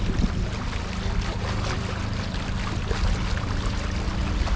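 A small yacht's outboard motor running steadily under way, with water rushing and splashing along the hull.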